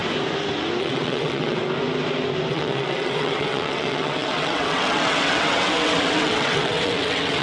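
A pack of IMCA modified dirt-track race cars' V8 engines running hard together, their overlapping engine notes rising and falling as the drivers work the throttle.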